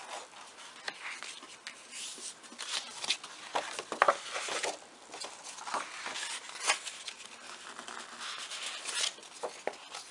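A sheet of scrapbooking paper being handled and folded along its score lines: irregular rustling and short sharp crackles as the paper is bent and creased.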